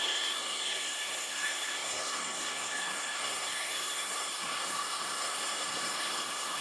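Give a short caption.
Electric rotary polisher with a wool buffing pad running at a constant speed, its motor giving a steady whine while the pad rubs over the car's paintwork to polish it.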